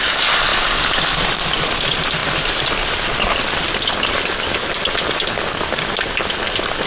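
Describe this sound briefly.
Fish frying in hot oil: a steady sizzle with many small crackling pops.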